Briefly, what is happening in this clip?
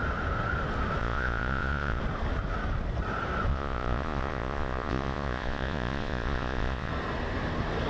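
Honda 160 motorcycle's brakes squealing with a high, slightly wavering tone on a long steep descent, over wind rush and engine noise.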